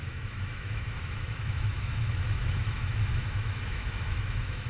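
Wind rushing over the microphone of a paraglider's camera in flight: a steady low rumble with a fainter hiss above it.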